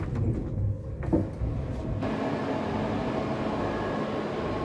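A few scattered clicks and knocks, then, about two seconds in, a steady whirring hum with faint constant whine tones sets in abruptly: the cooling fans of a network server rack.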